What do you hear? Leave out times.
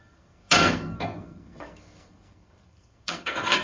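Irregular metal knocks and clanks in short clusters, some ringing briefly, as a trailing arm's rubber bushing is hammered and worked into its mount on a rear axle.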